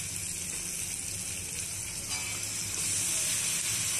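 Potatoes and tomatoes frying in oil in a kadhai: a steady sizzle, with a low hum underneath. Boiled spinach goes into the pan, and the sizzle grows a little louder past the halfway mark.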